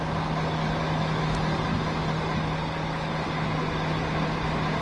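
Team coach's engine idling: a steady low hum under an even rumbling noise.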